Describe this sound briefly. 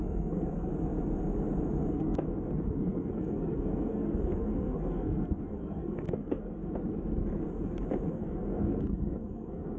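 Wind buffeting a bike-mounted action camera's microphone, with a steady rumble of tyres on the road as the bicycle is ridden at race speed. A few sharp clicks come through.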